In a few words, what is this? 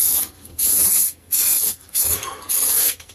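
spray paint can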